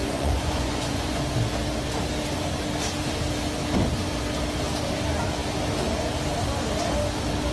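A boat's engine running with a steady hum over the rush of churning sea water alongside the hull, with a single knock about three and a half seconds in.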